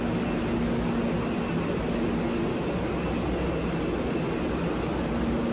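Loud, steady roar of a road vehicle under way, engine drone mixed with road and wind noise.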